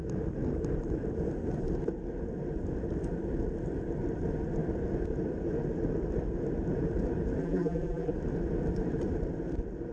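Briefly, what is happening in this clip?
Steady wind rush and road rumble on the microphone of a camera mounted on a road racing bicycle riding at speed in a race bunch.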